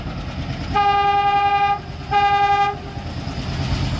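Indian Railways ALCO diesel locomotive sounding its air horn in two steady blasts, a longer one about half a second in and a shorter one right after. The engine's low rumble runs underneath as it approaches.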